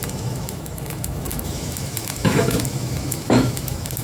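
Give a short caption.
Whole spices (coriander, fennel, fenugreek, black pepper and dried red chillies) dry-roasting in a dry pan, giving scattered small crackles and pops.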